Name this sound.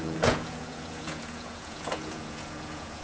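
car door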